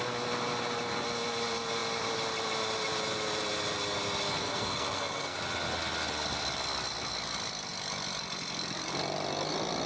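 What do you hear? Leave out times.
Small gasoline engine of a motorized bicycle running under way.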